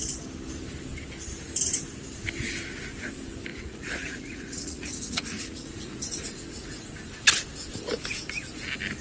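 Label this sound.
handling noise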